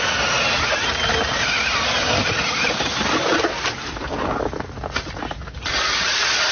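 Cordless drill-powered ice auger boring through lake ice, its motor running steadily under load for about four seconds. The auger is then pulled up through the hole, and the sound drops and grows uneven for about two seconds before a steady loud noise returns.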